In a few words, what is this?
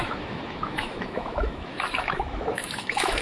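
footsteps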